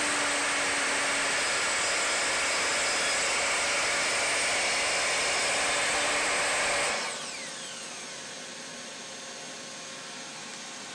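Evolution R255SMS sliding mitre saw with a Saxton 80-tooth blade, running and crosscutting plywood. About seven seconds in it is switched off, and a falling whine follows as the blade runs down.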